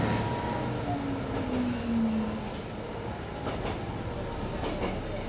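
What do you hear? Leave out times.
Mizushima Rinkai Railway MRT300 diesel railcar running.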